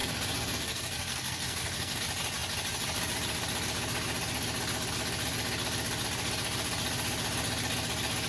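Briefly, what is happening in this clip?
Engine of a 1995 GMC Sonoma idling on one of its first runs after sitting for a long time, with a fuel-injector problem that the owner puts down to the sitting.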